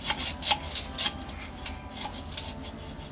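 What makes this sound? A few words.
toy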